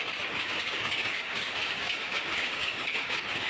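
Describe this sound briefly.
Several power looms with jacquard heads running at once: a dense, steady mechanical clatter of rapid, close-packed ticks.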